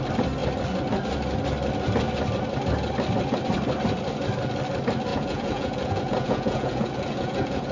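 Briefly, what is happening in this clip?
Bernette Chicago 7 embroidery machine running a design, its needle stitching in a rapid, steady rhythm as the hoop carries the fabric under it.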